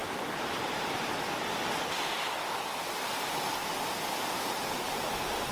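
Ocean surf breaking and washing up the beach, a steady rushing noise.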